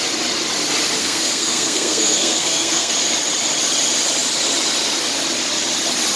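Steady rushing noise of workshop machinery, like a fan or blower running, with a faint high whine in the middle.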